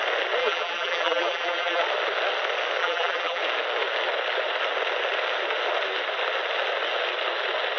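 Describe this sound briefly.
Steady AM radio static hissing from the speaker of a Midland weather radio tuned to AM 1020, with no clear broadcast coming through.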